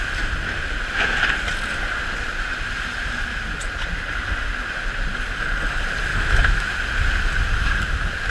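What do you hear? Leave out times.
Steady rush of water streaming past the hull of a sailing trimaran moving fast through chop, with wind rumbling on the microphone and now and then a small splash.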